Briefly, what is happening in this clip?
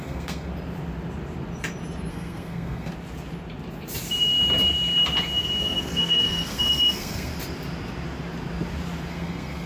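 Trolleybus interior with a steady low hum.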